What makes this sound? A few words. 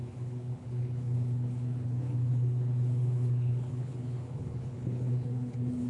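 motor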